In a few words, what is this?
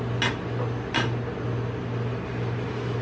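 spatula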